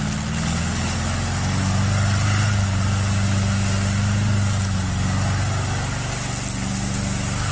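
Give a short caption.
The Black Shark 800 remote-control slope mower's 764 cc two-cylinder gasoline engine running steadily while it mows, its pitch dipping and recovering several times as the load changes.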